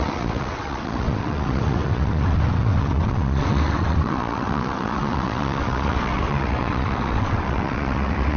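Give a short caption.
Outdoor road-traffic ambience: a steady noise of vehicles going by.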